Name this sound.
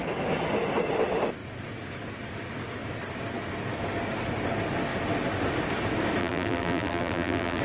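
electric locomotive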